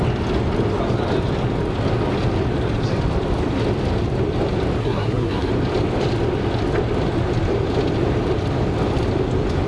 [IIIV+tdr] - Vukov Spomenik, stanica: hol